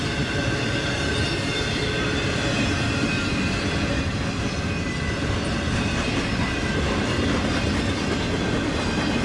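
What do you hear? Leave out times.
Intermodal freight cars rolling past at speed.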